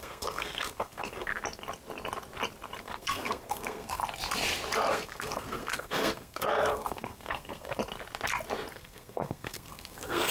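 Close-miked chewing of saucy chicken, with many small wet mouth clicks and smacks, then a bite into a sauce-coated chicken drumstick near the end.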